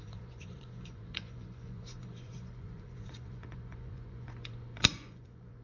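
Small plastic clicks and taps as a cable-management clip is handled and pressed onto a monitor arm, with one sharp snap about four and a half seconds in as it goes on, over a steady low hum.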